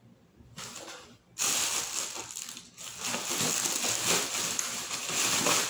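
Crunching and crackling of a crisp-skinned fish being broken apart and eaten. It starts about one and a half seconds in, runs steadily, and stops shortly before the end.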